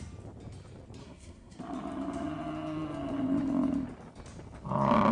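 Two low bellows from an African buffalo: a long drawn-out one, then about a second later a shorter, louder one.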